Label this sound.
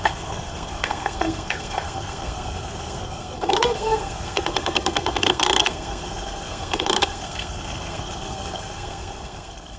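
outdoor ambience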